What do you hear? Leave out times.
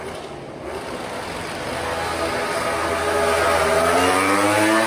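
MotoGP racing motorcycle approaching and passing at speed.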